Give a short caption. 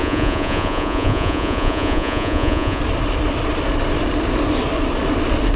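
Steady wind rush on a handlebar-mounted GoPro's microphone over the hum of a Scott Scale mountain bike's tyres rolling on asphalt.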